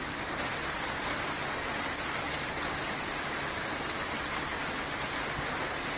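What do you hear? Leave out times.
Steady rain falling, a dense even patter of drops.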